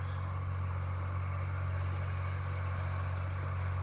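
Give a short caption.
Air conditioner running in a small room: a steady low hum with an even hiss over it, unchanging throughout.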